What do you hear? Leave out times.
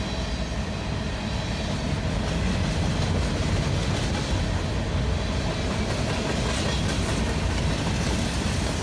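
Covered hopper cars of a CSX freight train rolling past close by: a steady rumble of steel wheels on rail.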